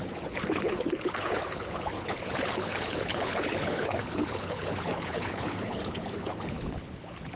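Small waves lapping and splashing against shoreline rocks, an irregular wash with little splashes.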